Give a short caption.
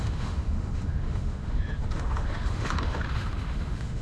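Water splashing and trickling around a kayak on a small creek, in irregular clusters, over a steady low rumble.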